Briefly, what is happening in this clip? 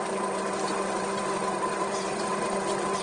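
YD-PL200C non-stop toilet roll and kitchen towel rewinder line running.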